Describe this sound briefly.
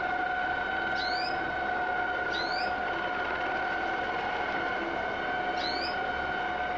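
A continuous steady high tone, like an alarm, holds unbroken throughout.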